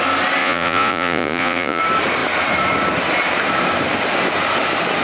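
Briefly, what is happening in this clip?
Diesel engines of wheel loaders running under load, their pitch rising and falling slowly as they rev while pushing and scooping dirt, over a constant rumble of heavy machinery.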